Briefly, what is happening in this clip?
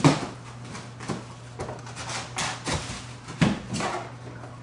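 Plastic parts and packaging being handled while an aeroponic clone machine is unpacked: irregular clicks, knocks and light clatter, with a steady low hum underneath.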